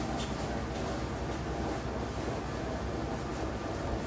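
A steady low rumble with hiss that does not change, with no distinct knocks or clicks.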